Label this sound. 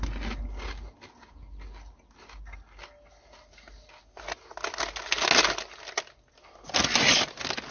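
crisp packet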